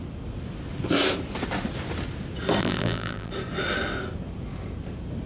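A crying woman blows her nose into a handkerchief in one short, sharp burst about a second in, followed by quieter sniffles and breaths.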